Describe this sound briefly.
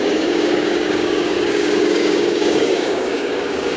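Simulated tank-engine sound from the onboard sound units of 1/16-scale RC M26 Pershing and Tiger 131 tank models, running steadily while the tanks drive.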